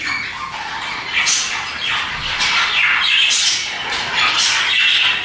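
Several budgerigars chirping and chattering together in a continuous stream of overlapping calls, loudest about three and five seconds in.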